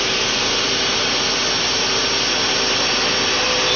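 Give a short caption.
1995 Haas VF-3 CNC vertical mill cutting aluminium with an end mill: a steady machining whine of several held tones over a constant hiss, running unbroken.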